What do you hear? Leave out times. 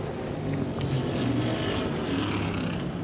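Engines of classic-bodied dirt track race cars running at racing speed around the oval, a steady drone from several cars with the pitch bending gently as they go through the turns.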